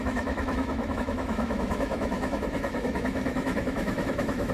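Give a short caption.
Narrow-gauge HSB steam locomotive chuffing steadily as it approaches and passes close by.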